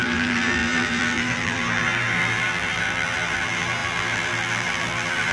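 Food processor motor running steadily on high, churning soaked cashews, lemon and oat milk into a smooth vegan ricotta paste. A loud, even hum with a low steady tone.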